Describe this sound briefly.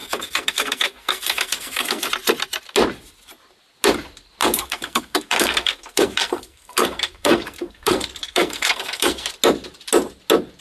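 A knife blade chopping and splitting green bamboo poles.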